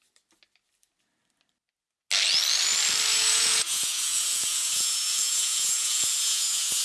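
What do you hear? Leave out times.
A few faint clicks.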